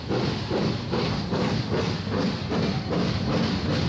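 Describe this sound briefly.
LNER B1 class steam locomotive 1264 pulling away with its train, exhaust chuffing in a steady beat with hissing steam. The beat quickens as it gathers speed.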